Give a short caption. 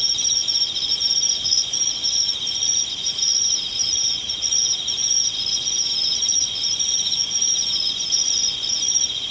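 A dense chorus of insects trilling without a break, with two shrill bands of fast, even pulsing.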